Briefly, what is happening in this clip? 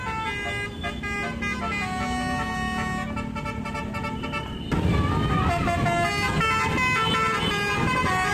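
Tour bus's multi-trumpet basuri 'telolet' horn playing tunes note after note, over engine and traffic noise.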